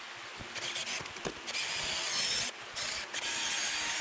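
Cordless drill drilling out a seized screw from an engine oil pump cover, metal on metal, with metal shavings coming off. It starts in short trigger bursts about a second in, then runs with a steady whine, stops briefly near the middle and runs on steadily.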